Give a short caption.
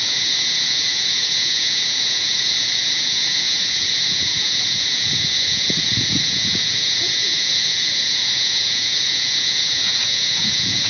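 Steady chorus of insects in the trees, a continuous high-pitched drone without breaks.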